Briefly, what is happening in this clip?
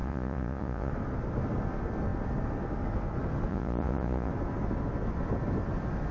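Wind rushing over the microphone of a motorcycle cruising at steady road speed.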